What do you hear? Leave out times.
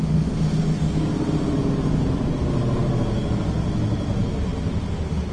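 Diesel engine of a MAN NG 313 articulated bus with a Voith automatic gearbox, running under way.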